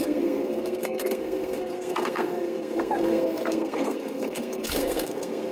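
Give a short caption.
Light clicks and rattles of small hardware being handled.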